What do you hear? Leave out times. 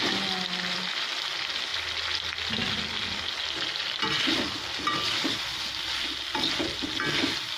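Chili paste, potatoes and quail eggs sizzling as they fry in a wok, with a metal spatula scraping and knocking against the pan as it stirs.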